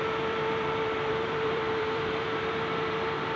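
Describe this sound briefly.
Steady drone of heavy demolition machinery, a constant hum with a fixed whine over an even hiss and no distinct crashes of falling debris.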